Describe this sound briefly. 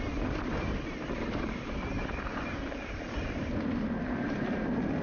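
Mountain bike riding over rough, rocky ground: steady wind rumble on the camera microphone mixed with constant rattling and knocking of the bike.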